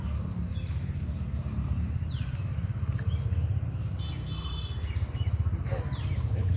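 A low, uneven rumble of wind on the microphone, with a few faint bird chirps over it.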